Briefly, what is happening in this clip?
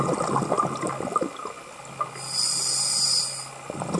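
Scuba diver breathing through a regulator underwater.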